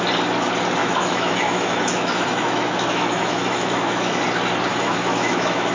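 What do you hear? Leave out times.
Steady hiss with a faint low hum underneath, unchanging throughout.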